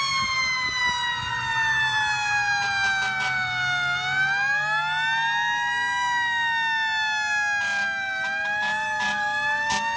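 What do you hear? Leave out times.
Several fire truck sirens sounding at once, their wailing pitches rising and falling and overlapping.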